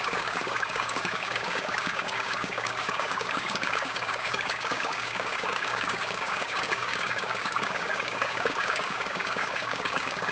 Plätchern der Quelle am Freidrichsbrunnen
Landkreis Bad Dürkheim, Rheinland-Pfalz, Deutschland, April 2020